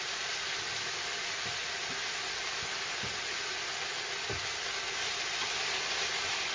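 Stir-fry vegetables sizzling in a hot frying pan: a steady frying hiss, with a few faint knocks.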